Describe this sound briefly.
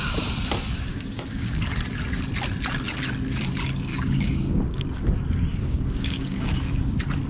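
Water sloshing and gurgling against a kayak's hull over a steady low rumble.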